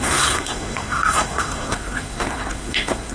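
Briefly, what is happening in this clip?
Close-miked biting and chewing of frozen fruit ice eaten from plastic tubes: a scatter of crisp crunches and clicks as the ice breaks between the teeth.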